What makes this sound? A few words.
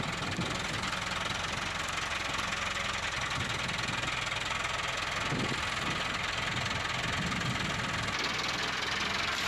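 tractor engine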